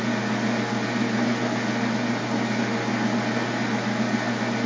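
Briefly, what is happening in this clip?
Metal lathe running at a steady speed with a constant machine hum as it turns a small steel rod.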